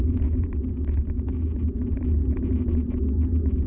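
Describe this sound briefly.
Yeti SB130 mountain bike rolling steadily over a gravel track: a constant low rumble from the tyres and frame, with many small scattered clicks and rattles of gravel and bike parts.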